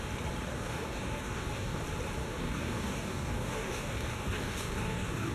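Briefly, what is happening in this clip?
Steady rushing of a shallow river flowing over rocks.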